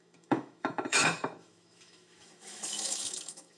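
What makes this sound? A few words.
kitchen tap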